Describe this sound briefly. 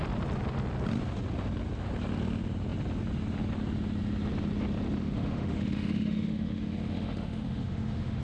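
Motorcycle engine running steadily at road speed, heard from the rider's own bike, under a constant rush of road and air noise.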